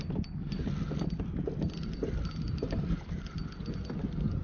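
Fishing reel being wound, a quick run of mechanical clicks over a low rumble of handling.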